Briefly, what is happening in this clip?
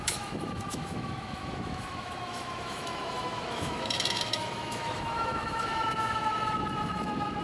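San Francisco cable car being turned and rolled on a hand-pushed turntable: a continuous metallic whine in two or three tones that drift slowly lower, over a low rumble.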